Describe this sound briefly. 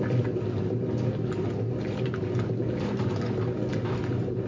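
1957 Blackstone 350 automatic washer in its wash agitation, churning a load of work pants in soapy water. A steady mechanical hum runs under continuous sloshing and splashing of the water.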